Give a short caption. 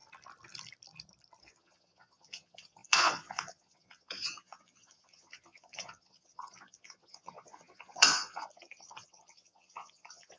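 Chicken curry simmering in a metal pan, its gravy bubbling and popping in a steady crackle.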